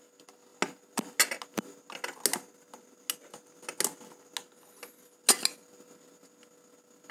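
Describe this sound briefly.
Irregular clicks, taps and light scrapes of small plastic camera parts as the Canon EOS 650D's flip-out LCD screen panel is handled and fitted to the body.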